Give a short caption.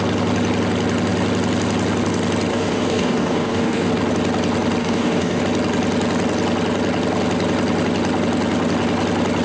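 A Yakovlev Yak-52's nine-cylinder M-14P radial engine, just fired up on start.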